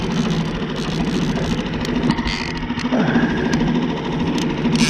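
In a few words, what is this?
outboard motor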